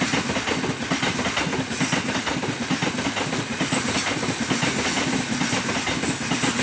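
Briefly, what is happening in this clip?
Freight train of open gondola wagons rolling past at speed close by: a steady, loud rumble and rattle of wheels on the rails, with clickety-clack from the wheel sets.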